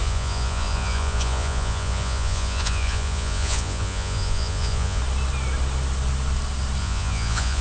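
Outdoor ambience of small creatures chirping: short falling chirps repeat about once a second over a steady low hum, with a few brief high stuttering calls and a few faint clicks.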